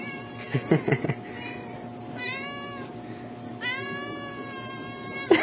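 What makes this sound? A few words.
cat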